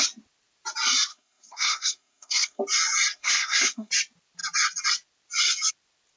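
Charcoal drawn across paper in a quick series of short, faint scratching strokes with brief pauses between them.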